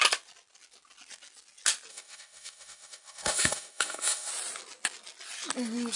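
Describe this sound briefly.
Handling noise.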